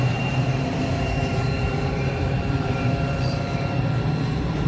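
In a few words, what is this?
freight train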